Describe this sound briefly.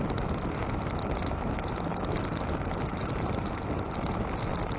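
Motorcycle cruising at steady highway speed: a constant rush of wind and road noise mixed with the engine, unchanging throughout.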